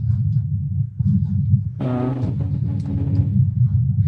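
Steady low rumble of background noise, with a brief hesitant 'uh' from a voice about halfway through.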